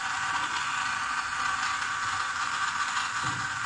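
Small DC gear motor driving a homemade conveyor belt, running steadily.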